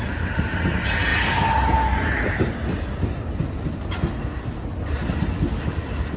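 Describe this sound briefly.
Loaded coal hopper cars rolling past under a steady low rumble.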